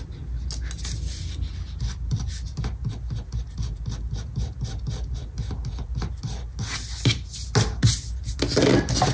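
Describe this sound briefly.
Scissors snipping through sticker paper, trimming the excess white border off a planner sticker, with paper rubbing and handling between the cuts. A faint low hum runs underneath.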